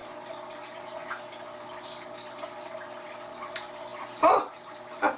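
A man gives a sudden loud cry a little under four and a half seconds in, then breaks into laughter, a quick run of short 'ha' pulses. A steady hiss and hum sits underneath.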